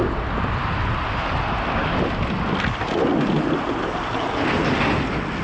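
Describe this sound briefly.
Wind rushing over the camera microphone as a BMX bike rolls along concrete paths and a plank boardwalk.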